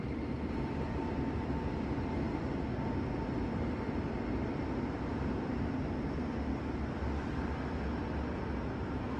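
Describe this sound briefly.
Steady low rumble of construction machinery across a large open stadium site.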